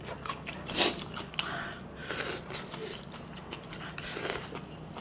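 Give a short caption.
Close-up eating sounds: a man chewing bone-in mutton and sucking the meat and curry off the bones, in irregular, uneven bites and sucks.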